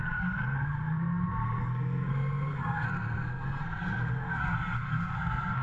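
Drift car's engine revving up and down while its tyres squeal through a drift, heard from inside the cabin.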